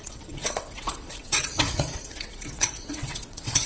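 Chicken pieces being mixed by hand in a metal pot, coating them in tandoori marinade: irregular clinks and knocks against the pot, with soft squishing of the meat.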